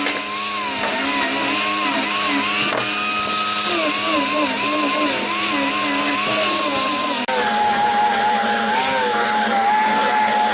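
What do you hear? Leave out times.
Handheld angle grinder with a sanding disc sanding a curved wooden table leg, its motor whine wavering up and down in pitch as the disc is pressed into the wood.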